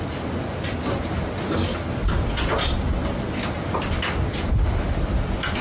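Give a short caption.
Wooden plank door being pulled shut, with a run of scattered knocks and clicks from the boards.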